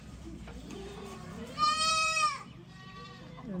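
A goat bleating once, a single drawn-out high call about two seconds in.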